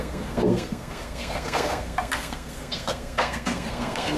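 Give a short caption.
Irregular metal clinks, knocks and scrapes of a tool and the breads against the metal floor of a bread oven as puffed balloon bread is turned and shifted, over a steady low hum.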